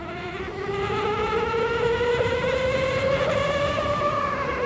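Electric unicycle's hub motor whining as it accelerates, the pitch climbing steadily for about four seconds and then dipping slightly near the end.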